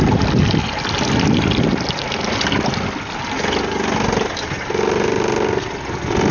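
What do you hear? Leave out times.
Yamaha 90 outboard motor running with water rushing past the hull.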